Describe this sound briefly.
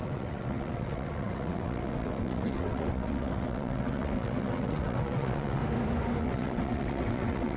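Standing passenger train idling at a station platform.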